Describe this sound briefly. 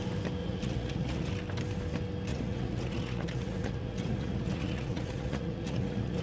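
Photocopier running: a steady motor hum with a recurring mechanical clicking and clatter.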